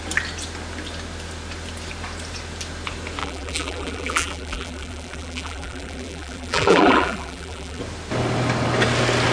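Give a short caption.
Kitchen work at a pot: scattered light clinks and taps of a metal spoon and ingredients against the pot.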